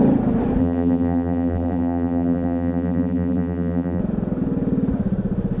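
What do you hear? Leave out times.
Honda C70's small single-cylinder four-stroke engine running through its banana-style exhaust.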